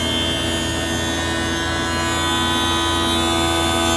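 Jointer face-jointing a maple board: the spinning cutterhead cuts with a steady, many-toned whine over the motor's hum. Near the end the cutting sound cuts off suddenly as the board clears the knives, leaving the machine running.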